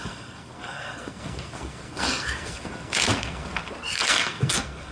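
A few short, sharp breaths from a man over low room tone, clustered in the second half.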